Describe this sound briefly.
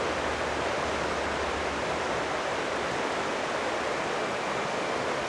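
Fast mountain river rushing over rocks: a steady, even rush of water.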